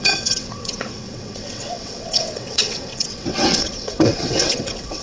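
Wooden spatula tapping and scraping against a frying pan and a glass bowl while scooping sticky ambuyat (sago starch paste), with several sharp clicks, the loudest about four seconds in.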